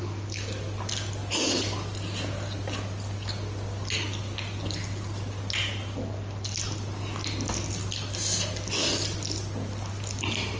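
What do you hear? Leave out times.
Close-up eating sounds: wet squishing and smacking as rice and kadhi are mixed and eaten by hand from a steel plate, with irregular short clicks of chewing and lip smacks. A steady low hum runs underneath.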